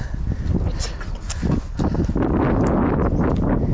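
Wind buffeting the microphone in a steady low rumble, with irregular scuffs and knocks over it.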